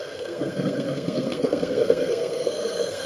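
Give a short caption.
Muffled underwater noise through a dive camera's housing.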